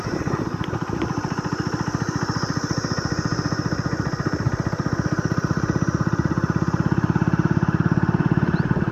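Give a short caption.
Motorcycle running at road speed, heard from the rider's seat.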